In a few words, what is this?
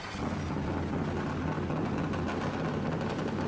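race car engine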